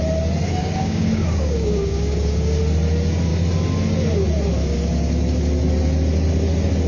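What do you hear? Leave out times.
Volvo B7R coach's six-cylinder diesel engine accelerating through the gears, heard from inside the coach.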